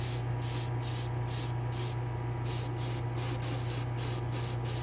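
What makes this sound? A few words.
airbrush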